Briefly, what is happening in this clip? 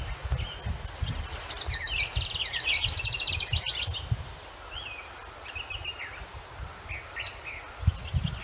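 A songbird singing.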